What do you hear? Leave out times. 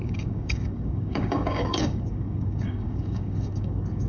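Small clicks and scrapes from an Arduino CNC shield being handled and pulled off the Arduino Uno's header pins.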